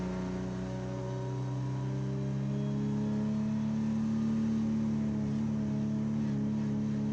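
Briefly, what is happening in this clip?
Sprint Race car's V6 engine heard from inside the cockpit, running hard.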